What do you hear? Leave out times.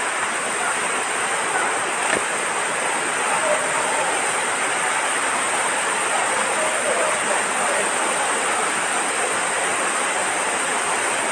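Waterfall rushing steadily: an even hiss of falling water.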